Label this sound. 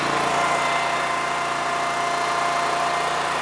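generator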